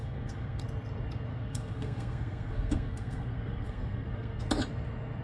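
Light, irregular clicks and ticks of small parts being handled on a 3D printer's toolhead, the strongest a little under five seconds in, over a steady low hum.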